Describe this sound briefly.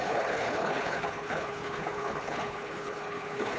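Land Rover Discovery's engine running at low revs as it crawls slowly over a rock ledge, a steady hum with a few short knocks.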